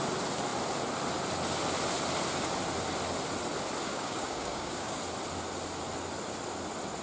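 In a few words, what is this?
wind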